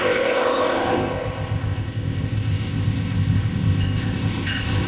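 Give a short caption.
CSX GE ES44AH diesel locomotive's air horn sounding two long blasts and one short, the long-long-short opening of a grade-crossing signal, over the steady drone of its GEVO-12 engine and the rumble of wheels as the train approaches.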